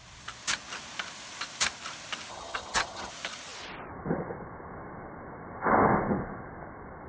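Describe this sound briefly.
Nelson SR150 big gun sprinkler running, its drive arm clacking sharply several times over the hiss of the spray.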